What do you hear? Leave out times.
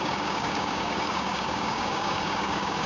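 Portable band sawmill running steadily, its Briggs & Stratton V-twin engine under load while the band blade cuts through a log.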